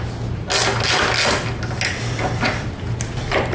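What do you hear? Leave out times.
Irregular light metallic clicks and clinks of hand tools working on the mounting bolts of a motorcycle turn signal.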